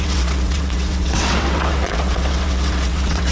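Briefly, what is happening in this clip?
Small pieces of reformed gym chalk crushed and rubbed between fingers in a heap of chalk powder: soft, crackly crunching and crumbling that comes and goes.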